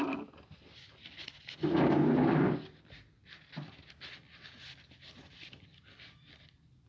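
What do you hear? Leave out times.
Sheet of paper being handled and folded by hand on a hard board, with scattered light taps and creasing clicks.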